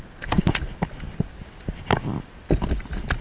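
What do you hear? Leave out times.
Irregular knocks and clicks, some in quick clusters, from fly line and gear being handled against a small boat's hull.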